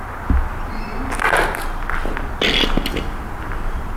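Footsteps on a concrete floor littered with debris: a few scattered steps and scuffs, the loudest about one and a half seconds in.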